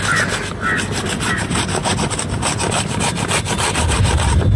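Flat hand grater shredding food in rapid, even scraping strokes, several a second, which stop near the end.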